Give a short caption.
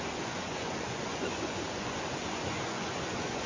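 Waterfall water rushing steadily.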